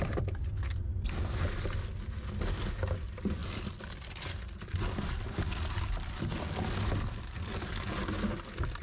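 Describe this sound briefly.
Rubbish being rummaged through by hand in a plastic wheelie bin: paper bags and plastic wrapping crinkling and rustling, with plastic bottles and cans knocking together in a steady run of small clatters.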